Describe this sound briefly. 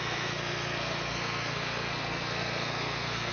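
Engine-driven mini rice mill running while milling paddy: a steady, loud drone from its small 6.5 hp engine, with the whir of grain passing through the huller.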